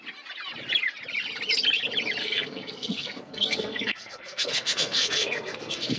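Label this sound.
budgerigar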